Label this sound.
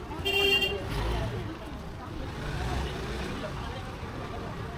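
vehicle horn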